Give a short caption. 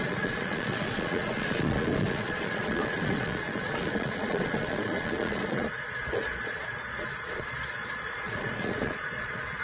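Large soft grout sponge squeezed repeatedly in soapy water and foam.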